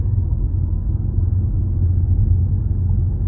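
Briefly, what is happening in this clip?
Wind buffeting the phone's microphone in loud, irregular gusts.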